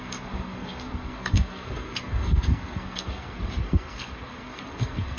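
Close-up eating of sauced chicken feet: chewing and sucking on the skin and small bones, with irregular sharp wet mouth clicks and smacks and a few soft low thumps.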